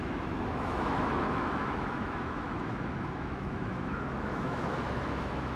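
Street traffic noise: a steady hum of road vehicles, swelling as one passes about half a second in and again near the end.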